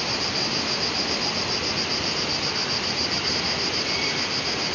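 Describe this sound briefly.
Insects chirring steadily in a high, unbroken drone over a constant rush of flowing river water.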